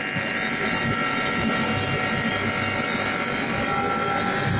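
A steady machine hum with a constant high whine that holds at one level throughout.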